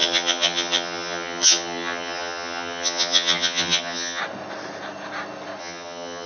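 Jack Russell and Patterdale terriers play-fighting: two quick runs of sharp clicks, about seven or eight a second, with a single louder snap between them. A faint rising whine begins near the end.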